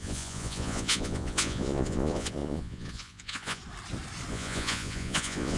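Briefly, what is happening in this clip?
Skateboard wheels rolling on concrete, with a steady rumble and repeated sharp clacks of the board popping and landing.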